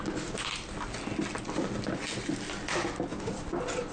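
Scissors cutting through packing tape on a cardboard box, with cardboard being handled: a handful of irregular sharp snips and scrapes, the loudest about three seconds in.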